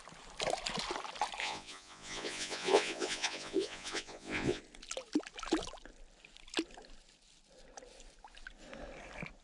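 A hooked cutthroat trout splashing and thrashing in shallow lake water at the bank, with quick sharp splashes for about six seconds, then fainter rustling.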